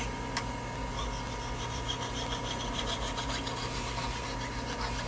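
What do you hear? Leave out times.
Jeweller's piercing saw cutting a sheet-metal pendant on a wooden bench pin, the fine blade rasping in rapid, even back-and-forth strokes.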